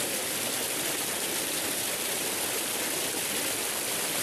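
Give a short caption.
Waterfall.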